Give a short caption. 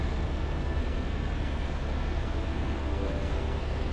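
Small aircraft running steadily: a loud, constant engine drone with a deep hum underneath and a thin, steady whine above.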